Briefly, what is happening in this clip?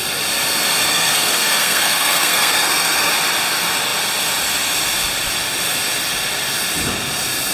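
Steam locomotive 3801, a C38 class Pacific, standing in steam: a steady steam hiss with a whine of steady high tones.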